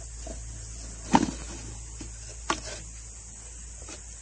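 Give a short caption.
Light clicks and taps of bamboo being handled as a thin bamboo strip is wound and tied around a green bamboo tube.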